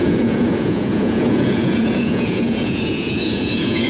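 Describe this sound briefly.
Intercity passenger train hauled by an E444R electric locomotive running into the station.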